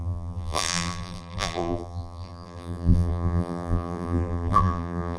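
Golf driver striking a ball off the tee: a sharp, loud click about half a second in. Near the end come two more sharp metallic clicks with a brief ringing ping, the sound of further drives, over a steady low rumble.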